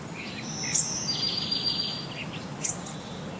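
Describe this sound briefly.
Birds chirping: short high chirps.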